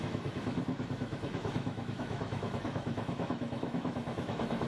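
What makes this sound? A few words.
train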